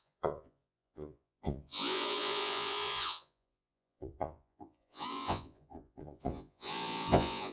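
Electric drill-driver run in repeated bursts while taking apart a wooden model railroad helix. It begins with a few quick clicks, then gives runs of about a second and a half, half a second and a second, each a whine that rises as the motor spins up, with short blips between.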